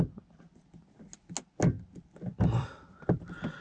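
A screwdriver working the screw of a plastic sun visor bracket in a car's headliner: a few sharp clicks and knocks, the loudest a little under two seconds in, with short bits of scraping between them.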